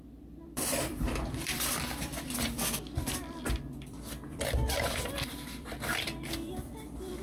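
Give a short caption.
Typing on a computer keyboard.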